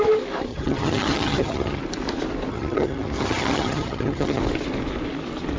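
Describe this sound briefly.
Electric mountain bike descending a wet, muddy gravel trail: tyres rumbling over the rough ground, the bike rattling, and wind on the microphone.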